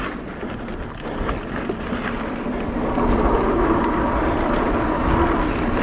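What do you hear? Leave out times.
Mountain bike riding down dirt singletrack: a steady rush of knobby tyres rolling over dirt and rock, with the bike rattling and several sharp knocks as it goes over bumps.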